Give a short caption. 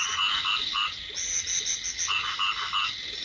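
A chorus of paddy frogs (East Asian bullfrogs) croaking.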